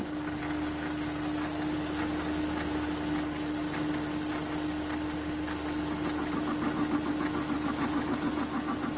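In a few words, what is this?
metal lathe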